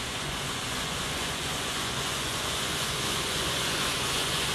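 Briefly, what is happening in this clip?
John Deere 6230 tractor's diesel engine running as it drives past, with its front-mounted rotary brush sweeping gravel and grit off the road surface.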